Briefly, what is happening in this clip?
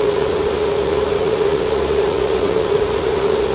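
A steady hum: one unbroken mid-pitched tone, with a fainter higher one, over a light even hiss.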